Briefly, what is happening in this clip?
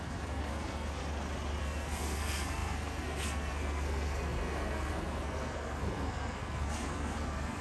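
Street traffic with a heavy vehicle's engine running in a steady low rumble, and a few short air-brake hisses.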